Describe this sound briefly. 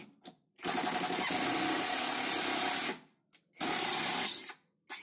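Mollar CIDR 20351 cordless impact driver driving a long screw into a wooden block in several runs on the trigger.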